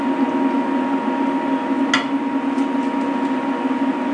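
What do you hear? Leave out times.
Steady hum with a constant high whine, together with the bubbling of curry simmering in a pot on an induction cooktop. A few sharp clicks are heard as curry is served into a bowl.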